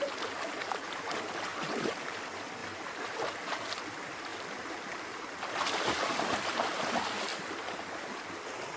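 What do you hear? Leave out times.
Water running steadily, with a few louder bouts of splashing.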